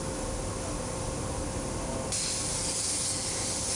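ESAB CNC plasma cutter's torch arc switches on about two and a half seconds in with a loud, steady hiss as it starts cutting 1/4-inch mild steel. Before that there is a steady machine hum with a thin constant tone.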